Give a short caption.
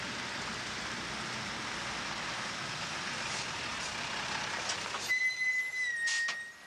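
Convoy of military trucks and jeeps driving past on a gravel lane, engines running steadily as a covered truck goes by close.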